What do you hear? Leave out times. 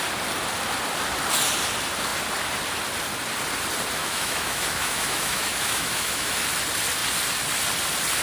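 Car moving along a flooded road, its tyres sending up a steady loud rush of water.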